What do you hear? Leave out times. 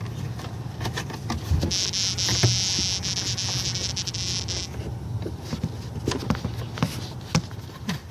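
Small clicks and rubs of hands moving rubber hoses in an engine bay.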